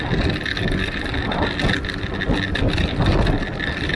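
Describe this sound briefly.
Benelli Huanglong 600 motorcycle's inline-four engine running steadily on the road, with wind rushing over the microphone.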